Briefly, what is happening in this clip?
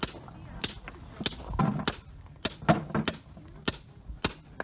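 Steel hammer striking a hand-held chisel set into a dolomite boulder.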